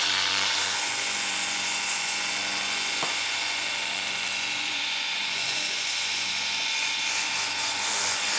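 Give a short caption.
24V cordless pressure washer running continuously: the battery-powered pump's steady, a bit noisy hum with the hiss of the water spray.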